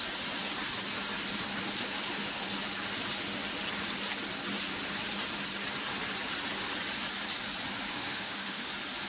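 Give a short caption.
Feed pellet line machinery running.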